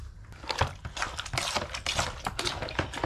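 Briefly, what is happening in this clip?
A quick, irregular run of small taps and clicks of utensils against dishes, as food is mixed and served.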